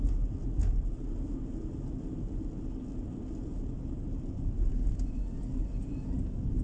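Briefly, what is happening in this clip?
Car driving along a road, heard from inside the cabin: a steady low rumble of engine and tyres.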